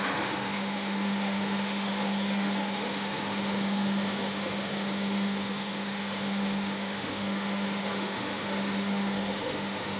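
Steady drone of vacuum-molding foundry machinery, a low hum under a continuous hiss of air, while a compressed-air spray gun sprays coating onto the film-covered pattern.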